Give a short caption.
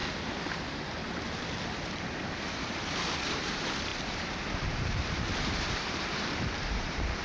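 Rapids of the St. Croix River in flood, the white water rushing steadily.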